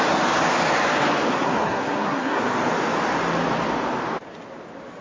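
Road traffic on a city street: a steady, loud hiss of car and tyre noise that fades slightly, then cuts off abruptly about four and a half seconds in.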